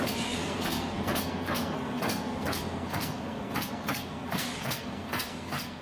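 Pneumatic coil nailing guns (MAX CN80 and CN55) on an automatic pallet nailing machine firing nails into pallet boards, a sharp shot about twice a second, over a steady machine hum. The shots stop shortly before the end.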